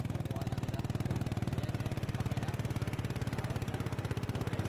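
Engine-driven portable rice thresher running steadily, its small engine beating in a fast, even pulse while rice stalks are fed into the threshing drum.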